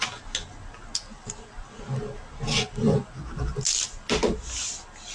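Cardstock being handled and glued on a craft mat: soft rustles and scattered light taps, with a few sharper clicks about three and a half seconds in.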